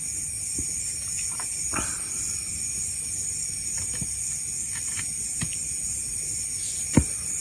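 Steady high-pitched trill of night insects such as crickets, with scattered faint clicks and light knocks from a bamboo stick and a phone being handled; one sharper knock comes about six and a half seconds in, followed by a brief rustle.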